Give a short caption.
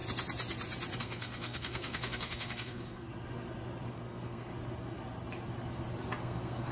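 Plastic bottle of Epsom salt crystals being shaken hard.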